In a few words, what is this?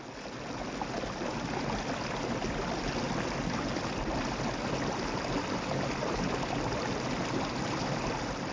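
water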